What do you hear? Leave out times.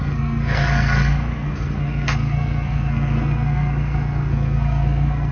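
An engine idling steadily.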